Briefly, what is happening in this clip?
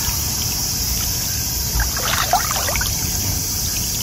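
Steady high-pitched chorus of summer insects, most likely cicadas, over a faint trickle of water.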